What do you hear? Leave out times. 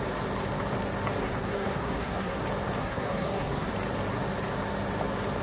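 Pot of chicken soup boiling on the stove: a steady bubbling.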